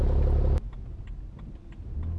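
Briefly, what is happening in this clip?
BMW E90 328i's straight-six heard at the tailpipes of its custom sport exhaust while driving: revs winding down steadily off throttle, with quick dips and jumps in pitch at gear changes several times.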